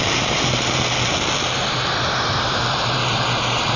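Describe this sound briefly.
Butane micro torch flame hissing steadily against a block of blue cheese, the hiss changing in tone a few times as the flame is moved.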